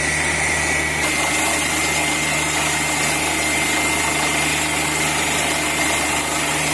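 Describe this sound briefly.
Truck-mounted borewell drilling rig running: a loud, steady engine and compressor drone with a hiss of air blowing through the borehole. The tone shifts slightly.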